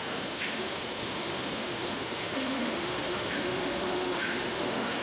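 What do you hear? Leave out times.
Sliced onions and curry leaves sizzling in hot oil in a large aluminium pot, stirred with a long metal ladle. The sizzle is steady.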